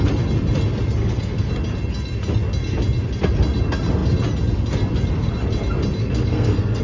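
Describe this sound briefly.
Double-stack container train's well cars rolling past: a steady low rumble of steel wheels on rail, with scattered clicks and clanks as the wheels pass over the rail joints.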